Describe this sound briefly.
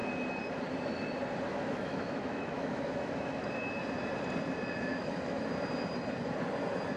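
Coal train's open-top coal cars rolling past on a curve: a steady, dense rumble of wheels on rail.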